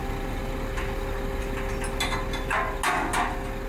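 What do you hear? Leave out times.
Heavy trucks' diesel engines idling.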